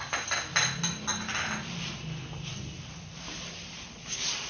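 A cat knocking its small bowl about on a tiled floor: a few scattered clinks and clatters. The cat is rattling the bowl to ask for milk.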